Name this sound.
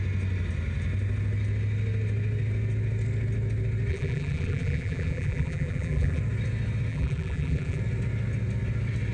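car engine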